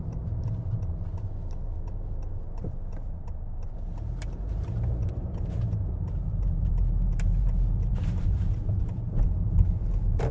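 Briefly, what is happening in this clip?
A car driving on a road.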